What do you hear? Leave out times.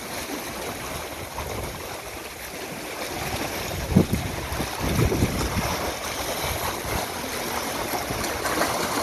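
Small sea waves washing and lapping among shoreline rocks, rising and falling in slow surges.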